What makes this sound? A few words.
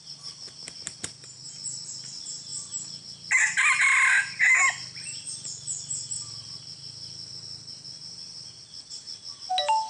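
rooster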